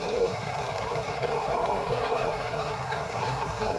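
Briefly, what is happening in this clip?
Small electric motors of RC construction models whining.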